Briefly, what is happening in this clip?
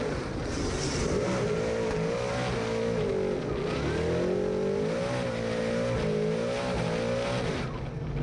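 Ford Mustang RTR Formula Drift car's V8 engine, heard from inside the cockpit, revving up and down again and again as the car is driven sideways through a drift run.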